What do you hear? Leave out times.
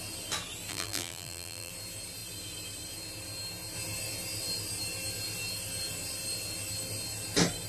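Toy RC helicopter's tiny electric motors and coaxial rotors whining at a high pitch.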